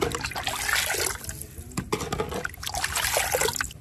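Hot milk being scooped up with a small clay bowl and poured back into a clay pot, splashing and trickling, with light knocks of the bowl against the pot.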